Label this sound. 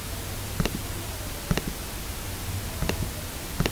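mouse click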